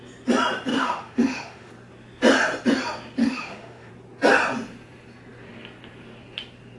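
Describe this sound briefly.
A person coughing in several short fits of two to four coughs each.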